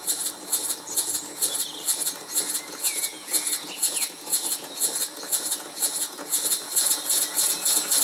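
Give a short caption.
Model mill engine running at speed with a rapid, regular ticking beat, driving a small ball governor through a round belt.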